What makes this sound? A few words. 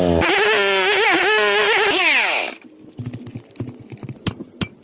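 chainsaw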